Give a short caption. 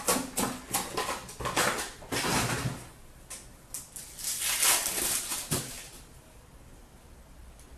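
A trading-card box and its wrapped packs being opened and handled by hand: crinkly rustling and tearing of wrapper and cardboard in irregular spells.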